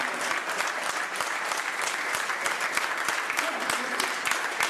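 Audience applauding, a dense, steady clapping of many hands.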